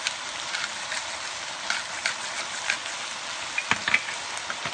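Stir-fried vegetables sizzling in a wok over high heat, with scattered short clicks from a pepper grinder being turned over the pan. A few sharper knocks come about four seconds in.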